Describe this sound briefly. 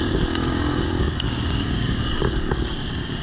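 Dirt bike engine running under way from on board the bike.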